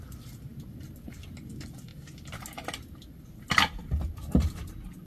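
Concrete blocks being handled and set down on a stack: scattered light clicks and scrapes, then a sharp knock a little over three and a half seconds in, followed by two dull thumps.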